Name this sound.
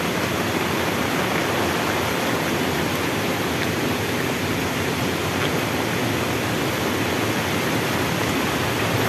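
rain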